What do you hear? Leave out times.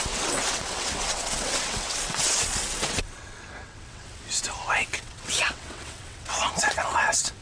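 Footsteps of people walking, with a steady hiss of noise under them.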